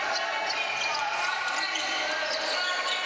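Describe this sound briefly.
Basketball being dribbled and bounced on a hardwood court during live play in a large indoor hall, under players' shouts and crowd voices.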